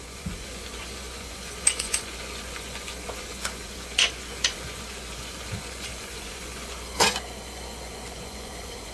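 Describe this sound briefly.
A pan of pork-belly soft tofu stew (sundubu jjigae) simmering and sizzling, with about a dozen sharp clinks and knocks of cookware against the pan.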